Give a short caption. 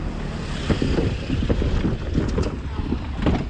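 Small box truck's engine running as it drives across a railway level crossing close by, with irregular knocks and wind noise on the microphone.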